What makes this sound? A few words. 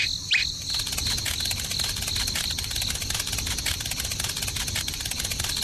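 chirps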